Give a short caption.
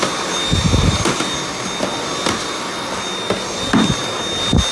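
Dyson V8 Absolute cordless stick vacuum running with its fluffy soft-roller head on a wooden floor: a steady high whine over airflow hiss, nice and quiet, with scattered knocks.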